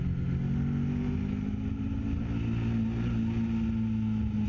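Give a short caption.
Kawasaki Ninja 650 parallel-twin engine heard from on board the motorcycle, its note rising and falling again and again as the rider accelerates out of bends and rolls off into the next, with wind rumbling underneath.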